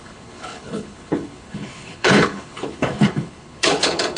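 A fishing rod being handled and pulled out of a wall-mounted rod holder: a series of sharp knocks and clatters, the loudest about halfway through and a quick cluster near the end.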